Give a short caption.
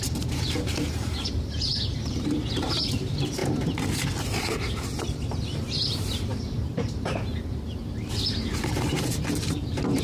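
Scattered clicks, knocks and rustling from a handheld phone being moved about.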